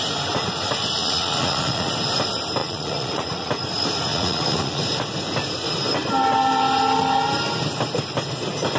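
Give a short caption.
Coaches of a diesel-hauled passenger train rolling past at speed, their wheels clattering steadily over the rail joints.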